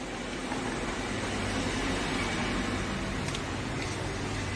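Steady rushing noise of road traffic with a low hum, swelling over the first couple of seconds and then holding.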